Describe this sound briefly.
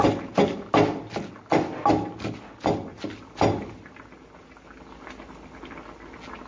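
A wooden pestle pounding fish, red chilli and garlic in a mortar.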